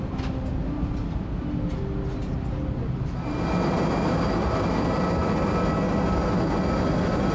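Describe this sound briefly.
Airbus A320 jet aircraft noise.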